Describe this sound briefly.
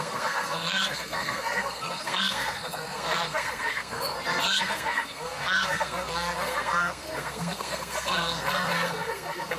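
A flock of domestic geese honking again and again, many calls overlapping, with a few sharper, louder honks standing out here and there.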